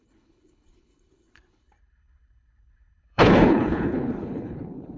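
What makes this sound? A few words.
handgun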